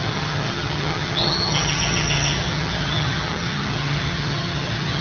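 Short bird call about a second in: two brief high whistled notes and a quick run of about five ticks, over a steady low background rumble.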